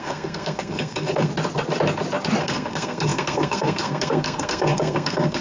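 Quick, irregular small metallic clicks and taps as a sleeve is fitted and turned by hand on the tube of a MEC Junior Mk 5 shotshell press, stopping near the end.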